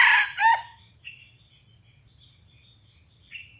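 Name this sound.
rooster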